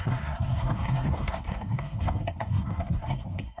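Stampin' Up! Stamp & Cut & Emboss mini die-cutting machine being hand-cranked, its rollers drawing a die and watercolor-paper sandwich through. It makes a low grinding rumble with irregular clicks and knocks. The thick watercolor paper makes it hard going.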